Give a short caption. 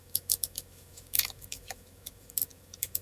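Thin plywood model parts being pressed out of their laser-cut sheet: scattered sharp wooden clicks and small snaps as the tabs break.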